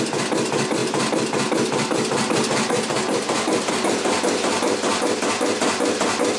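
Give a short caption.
Kromhout 2H3 marine diesel engine running steadily, with a rapid, even knocking beat.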